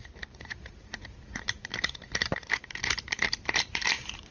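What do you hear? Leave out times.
A small T4 Torx screwdriver turning tiny screws out of a clear plastic GoPro housing: a run of small scratchy clicks and scrapes of the bit in the screw heads and the plastic being handled.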